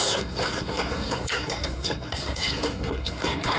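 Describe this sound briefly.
Close-up eating sounds of wontons in chili-oil broth.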